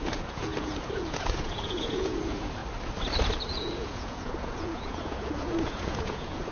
Sounds like an afternoon at the park. An extended edit of pigeons cooing by Zabuhailo (originally 30 secs) mixed with a lowered volume birdsong by Squash555 to create outdoor park ambiance of quiet birdsong, outdoor tone, and pigeon noises. Created for use in Made Up Talk Show, a comedy podcast.
bird, birds, birdsong, field-recording, morning, nature, park, pigeons, spring